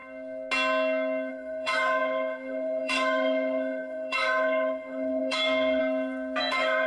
Ath, Belgique - Lanquesaint bells
The Lanquesaint two bells ringed manually in the bell tower. These bells are especially very very bad !
Ath, Belgium, July 2012